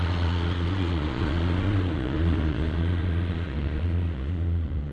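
Heavy double-trailer haul truck driving past: loud diesel engine drone with a steady low hum and tyre noise, the higher part of the sound fading as the truck moves away.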